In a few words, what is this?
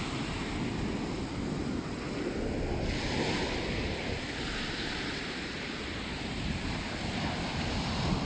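ocean waves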